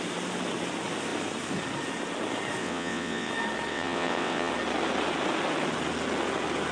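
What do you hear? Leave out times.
Heavy rain pouring down steadily on a flooded city street, a dense, even hiss of downpour and running water.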